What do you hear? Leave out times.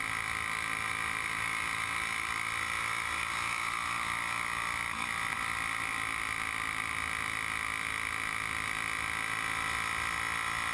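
Briggs & Stratton Raptor single-cylinder flathead kart engine at racing speed, heard onboard.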